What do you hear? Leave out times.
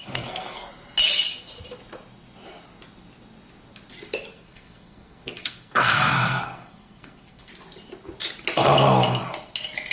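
A metal spoon scraping and clinking inside a small glass jar as chopped raw garlic is spooned out and eaten, in short bursts throughout. Between them come a few louder mouth and throat sounds from eating the garlic.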